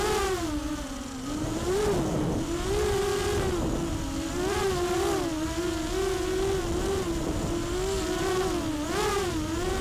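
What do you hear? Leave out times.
Brushless motors and propellers of an FPV racing quadcopter whining, heard from on board the craft. The pitch swings up and down constantly as the throttle is worked through fast turns.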